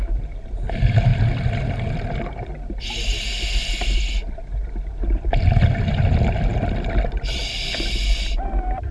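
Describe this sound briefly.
Scuba diver breathing through a regulator underwater.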